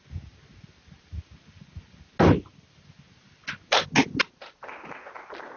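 A loud knock about two seconds in, then a quick run of four sharp clicks about three and a half seconds in, followed by soft rustling, all with the sound of a small room.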